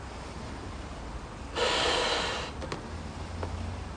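A person blowing up a 16-inch latex balloon by mouth: one sharp intake of breath about two seconds in, between long blows into the balloon.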